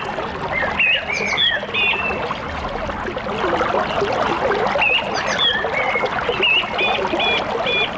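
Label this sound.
river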